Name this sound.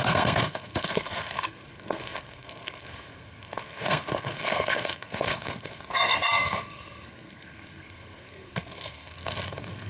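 plastic wrap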